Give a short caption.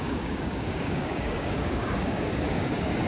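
Ocean surf breaking on a sandy beach.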